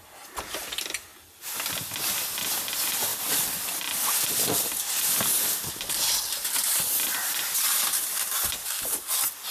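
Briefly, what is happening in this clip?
Rustling and shuffling of fabric bedding being unrolled and handled in a small room.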